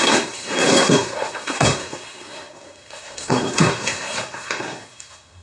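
Cardboard packing and plastic wrap rustling and scraping as a cookware box is unpacked, a run of short rustles with a sharp knock about one and a half seconds in, dying away near the end.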